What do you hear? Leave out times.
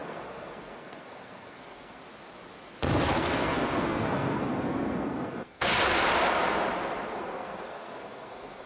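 Homemade firework shells going off.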